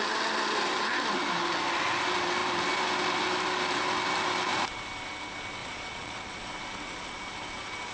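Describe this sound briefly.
Electric countertop blender puréeing tomatoes, peppers and herbs into a sauce.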